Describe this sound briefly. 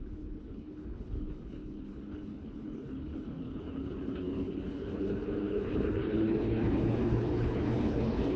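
SNCF electric locomotive with a train of Corail passenger coaches approaching and running past.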